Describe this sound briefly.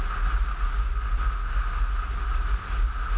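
Piaggio X9 maxi-scooter riding in traffic: heavy wind buffeting on the microphone, with the scooter's engine and a steady whine running underneath.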